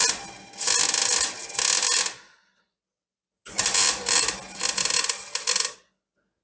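MIG welder arc crackling as steel frame joints are welded out, in two runs: one stopping about two seconds in, a second from about three to five and a half seconds in.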